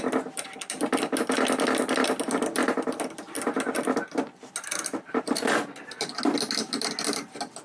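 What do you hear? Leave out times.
Steel parts of a buggy chain-drive spool being handled and fitted by hand: irregular metallic clicks and knocks as the hub sleeve is slid into the bearing housing and the sprocket assembly is moved.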